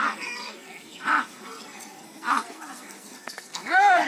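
Handlers' short, sharp calls driving a yoked pair of bullocks, three of them about a second apart, with a louder drawn-out shout starting right at the end.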